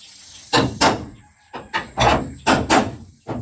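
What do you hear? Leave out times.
A hammer knocks on a Toyota Celica's steel bonnet panel, about seven sharp metallic blows in quick succession.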